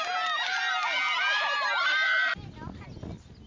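A group of young girls on a softball team bench cheering together, many high-pitched voices at once. It cuts off abruptly about two seconds in, leaving a low rumbling noise with faint voices.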